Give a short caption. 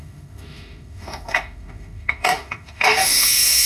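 A few light clicks and knocks of handling.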